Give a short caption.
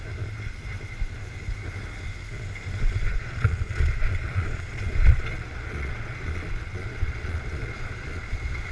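Wind rumbling on a GoPro's microphone while skiing, over a steady hiss of skis sliding on packed snow.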